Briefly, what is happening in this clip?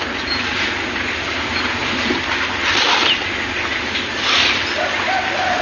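Hands pressing coarse potting medium around a cutting in a plastic polybag.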